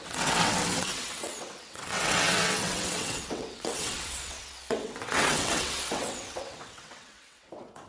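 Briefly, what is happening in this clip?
TOPSHAK TS-HD1 electric rotary hammer with a chisel bit chipping out a hollow clay brick wall.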